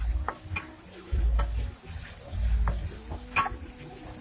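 Metal spatula stirring and scraping chili paste around a wok in repeated strokes, over the sizzle of the paste frying in oil; one sharp clink of the spatula against the wok about three and a half seconds in.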